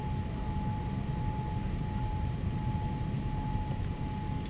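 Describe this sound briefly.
Boeing 787 Dreamliner cabin noise on descent for landing: a loud, steady low rumble of engines and airflow with a steady high whine running through it.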